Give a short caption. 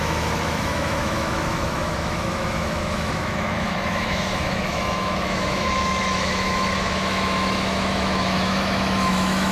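Big diesel farm tractors running under load as they push and pack a corn silage pile.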